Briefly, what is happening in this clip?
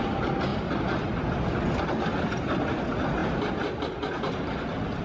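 Commuter trains running on the elevated tracks, wheels clacking in a fast, steady rhythm over the rail joints, with the general noise of excavators working beneath.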